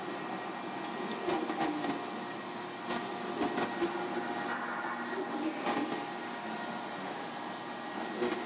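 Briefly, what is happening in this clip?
Industrial paper guillotine cutter running with a steady machine hum, overlaid by irregular knocks and clacks as paper stacks are handled and worked on the cutter table.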